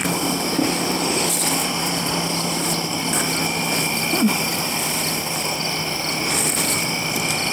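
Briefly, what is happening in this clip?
An evening chorus of crickets trilling steadily at a high pitch.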